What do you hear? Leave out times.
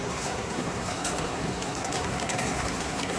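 Scattered light clicks, taps and crinkles from handling and pressing foil-faced foam insulation, with a few brief high-pitched squeaks, over a steady low hum.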